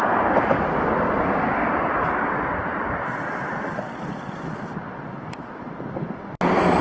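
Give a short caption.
Electric passenger train running toward the station along the tracks.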